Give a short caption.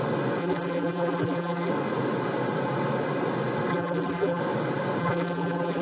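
White-noise track: a steady, deep rushing noise that holds level without a break or change.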